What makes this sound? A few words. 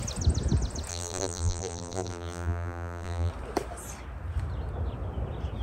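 bird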